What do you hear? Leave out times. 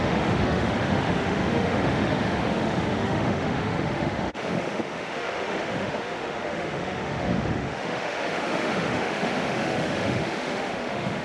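Ocean surf: waves breaking and whitewater rushing, a steady loud wash of noise with wind buffeting the microphone. The sound changes suddenly a few times.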